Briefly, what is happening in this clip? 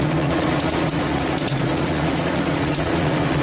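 Tattoo removal laser firing a rapid run of sharp clicks as the handpiece is worked over the tattooed skin, with a steady machine hum underneath.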